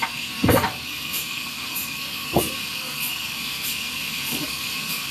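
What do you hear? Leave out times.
A heavy log knocking and thudding against the steel carriage of a horizontal trolley sawmill as it is rolled on and shifted into place.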